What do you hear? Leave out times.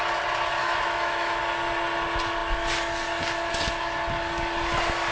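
Homemade antigravity generator running: a steady mechanical hum of several tones.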